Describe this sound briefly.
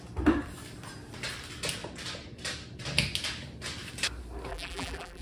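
Scattered knocks and clicks of an electric meat grinder being handled and its power cord plugged into a wall outlet.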